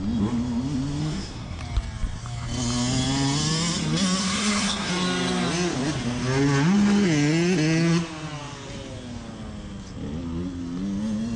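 Honda CR85R 85cc two-stroke dirt bike with an FMF exhaust, revving hard, its pitch rising and falling as the rider works the throttle and shifts. It is loudest in the middle, around the jump, and drops away suddenly about eight seconds in before carrying on more quietly.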